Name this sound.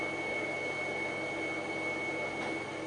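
peanut butter grinder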